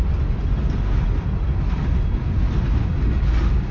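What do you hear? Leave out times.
Boxcars of a long freight train rolling slowly past at track level: a steady low rumble of steel wheels on rail, with scattered clicks from wheels and couplers.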